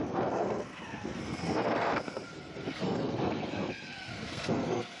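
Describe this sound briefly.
Motorcycle on the move.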